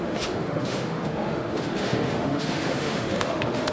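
Indistinct chatter of many voices in a large hall, with a few short sharp clicks and knocks near the end.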